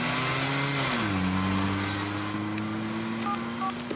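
Car engine running, heard from inside the cabin, its pitch falling about a second in as the car slows, then holding steady. Near the end, three short phone keypad beeps as an emergency call is dialed.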